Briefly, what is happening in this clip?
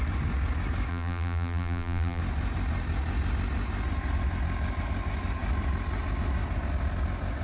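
2008 Honda CBF1000 inline-four motorcycle engine started on the electric starter, catching at once and settling into a steady idle. A few faint knocks a little past the two-thirds mark.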